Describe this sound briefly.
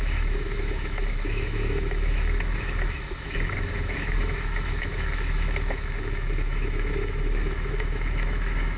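ATV engine running steadily under way on a rough, rocky trail, with scattered knocks and rattles from the machine over bumps.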